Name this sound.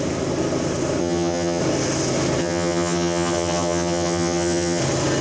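train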